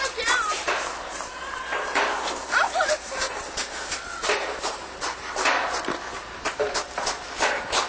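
Voices in the background with many short knocks and clicks scattered throughout, the sounds of children playing.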